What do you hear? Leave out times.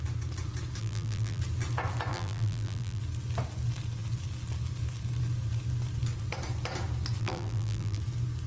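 Vegetables sizzling on a teppanyaki iron griddle.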